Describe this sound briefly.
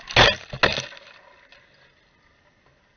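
Road crash.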